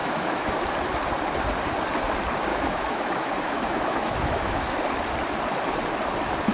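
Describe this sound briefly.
Shallow stream running over rocks: a steady rushing of water.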